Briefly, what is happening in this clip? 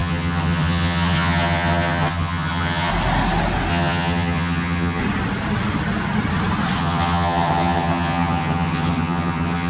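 Steady low hum of nearby road vehicles' engines running.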